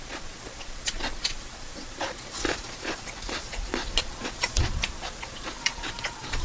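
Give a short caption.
A man chewing a mouthful of grilled bulgogi close to the microphone: irregular wet mouth clicks and smacks, with a few soft low thumps.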